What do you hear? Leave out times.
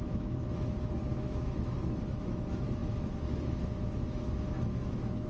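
SeaBus passenger ferry under way, its engines running in a steady, unbroken drone of low rumble with a constant higher hum on top.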